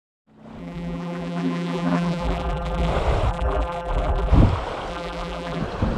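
After about a second of silence, shallow river water rushing steadily over stones in a riffle, with a single low knock about four seconds in.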